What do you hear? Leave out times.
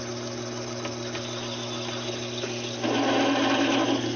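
Taig micro lathe running steadily with a hum while a quarter-inch twist drill, fed from the tailstock, cuts into 1018 steel rod with a continuous scraping hiss.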